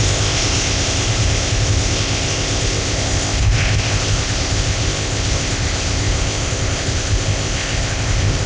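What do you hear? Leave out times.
Okuma MA-600H-II 4-axis CNC horizontal machining center running: a steady low hum under a constant hiss.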